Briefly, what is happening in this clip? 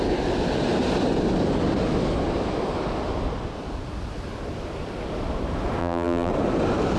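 Surf breaking and washing up the beach, swelling and fading in about three surges, with wind rumbling on the microphone.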